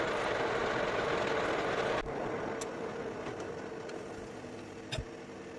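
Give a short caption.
Metal lathe running steadily.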